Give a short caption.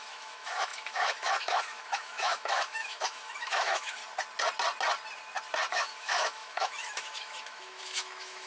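Hexagon mosaic tile being pressed and rubbed onto the backsplash wall by hand: a series of short scraping strokes.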